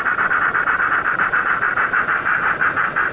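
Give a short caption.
Sound-fitted model steam locomotive playing through its small onboard speaker.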